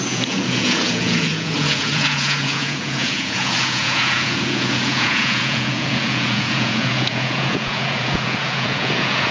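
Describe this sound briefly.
ATR twin-turboprop airliner's engines and propellers droning steadily with a high whine on approach.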